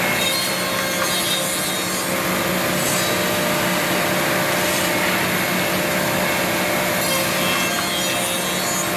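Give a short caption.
Woodmaster WM-200B CNC double-end tenoning machine running.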